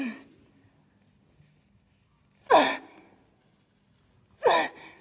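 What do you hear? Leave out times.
A woman's wordless voice.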